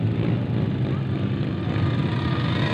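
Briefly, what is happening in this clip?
Dirt bike engines running hard as the bikes climb a dirt trail.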